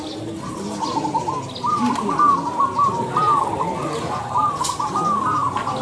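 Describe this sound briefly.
Many caged zebra doves (perkutut) cooing at once, their short curved coo notes overlapping one after another without pause.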